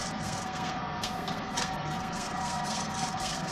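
Fingers rubbing back and forth over a fresh diamond polishing pad as it is smoothed onto a polisher's platen to press out air bubbles: a quick, even rhythm of soft swishing strokes over a faint steady hum.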